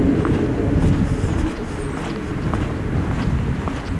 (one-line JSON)
{"title": "burg/wupper: müngstener straße - bring it back to the people: miniatures for mobiles soundwalk", "date": "2012-11-27 13:10:00", "description": "miniatures for mobiles soundwalk (in a hurry)\na test walk through my miniature \"heimat, liebe\"; from müngstener straße to eschbachstraße\nbring it back to the people: november 27, 2012", "latitude": "51.14", "longitude": "7.14", "altitude": "117", "timezone": "Europe/Berlin"}